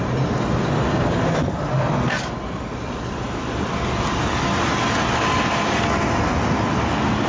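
Steady outdoor city noise from a high rooftop: traffic on the streets below, with a low rumble of wind on the microphone. Two sharp knocks come about one and a half and two and a half seconds in.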